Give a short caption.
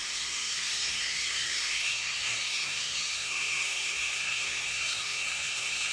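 Corded electric hair clippers running with a steady buzz as they shave a head down to the scalp.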